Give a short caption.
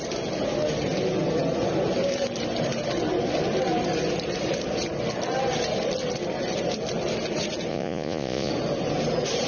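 Plastic packaging crinkling and rustling in the hands, in short crackles, over a loud, steady low rumble and murmur of background noise.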